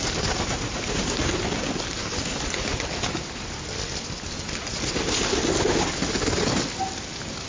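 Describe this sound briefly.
A flock of feral pigeons cooing.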